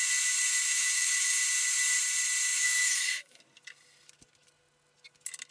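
End mill on a milling machine cutting steel: a loud, steady, high-pitched cutting whine with a strong whistling tone. It stops abruptly about three seconds in, leaving only faint clicks and tinkles.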